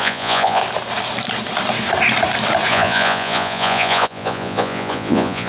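Silicone whisk beating an egg yolk into a thick, syrupy mixture in a glass bowl: wet squelching and slapping with quick small clicks. It drops sharply about four seconds in, and quieter stirring goes on after.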